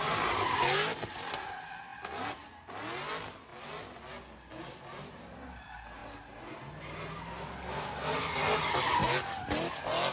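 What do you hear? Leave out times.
Car doing donuts.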